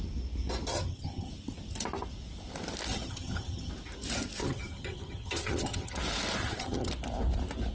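Scattered metallic clinks and knocks, roughly one a second, from a small stainless-steel camping fire stove being fed with pine cones and handled, over a low rumble of wind on the microphone.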